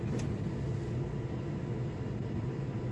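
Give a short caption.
Steady low engine rumble heard from inside a vehicle's cabin, with a few faint clicks.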